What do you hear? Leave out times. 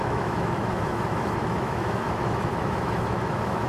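Heavy diesel engines of a Cat 6015B hydraulic mining shovel and Cat 777 haul trucks running steadily under load during loading, a loud continuous drone.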